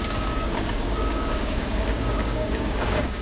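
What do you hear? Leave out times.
Volvo 140 excavator's diesel engine running steadily under load while the broken-up tree is shoved into a pile, with sharp cracks and knocks of wood and branches breaking.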